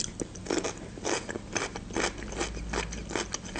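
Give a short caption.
Close-miked chewing of a crunchy pickled cucumber.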